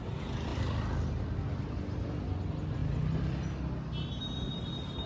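City road traffic: a steady low rumble of cars and motorbikes. About three and a half seconds in, a steady high-pitched tone joins it and holds.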